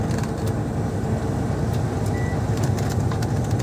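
Truck running on the road: a steady low engine drone with frequent clicks and rattles, and a brief high tone about two and a half seconds in.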